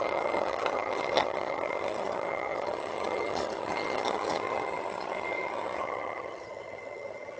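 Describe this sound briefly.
Radio-controlled model construction machine running, with a reversing beeper giving a regular, evenly spaced beep over a steady motor sound and a few scattered clicks.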